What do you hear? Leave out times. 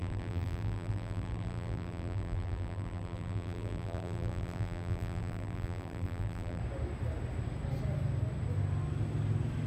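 Bakery workroom noise: a steady low machine hum with indistinct voices in the background.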